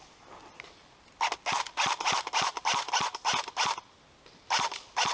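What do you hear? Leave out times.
Airsoft M4 replica rifle firing semi-automatic.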